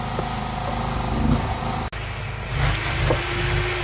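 A steady low engine-like rumble, broken by a sudden brief dropout about two seconds in, with a short sharp sound a little over three seconds in.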